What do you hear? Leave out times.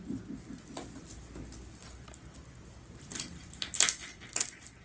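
Slime being squeezed, folded and pressed flat by hand, giving scattered sharp wet clicks and pops.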